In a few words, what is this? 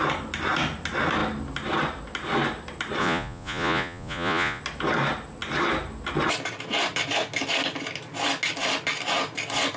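file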